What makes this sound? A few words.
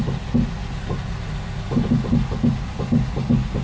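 car suspension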